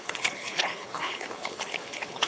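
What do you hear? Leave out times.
Miniature dachshund licking and chewing the last bits out of its emptied food bowl: faint, irregular wet clicks of its mouth against the bowl.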